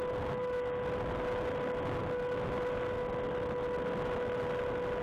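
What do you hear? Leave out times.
Electric ducted fan of an RC model plane running at steady throttle in flight, a constant high whine, heard from a camera on board the plane with wind rushing and buffeting over the microphone.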